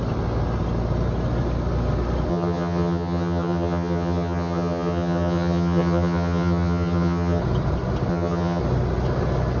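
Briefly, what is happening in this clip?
Diesel minibus engine running and road noise at driving speed, heard from inside the cabin: a steady low rumble.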